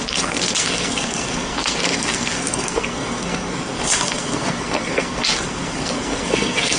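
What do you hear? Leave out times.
A person eating naengmyeon-style cold noodles close to the microphone: chewing and slurping, with many scattered wet mouth clicks. The noodles are tough and rubbery, hard to chew through.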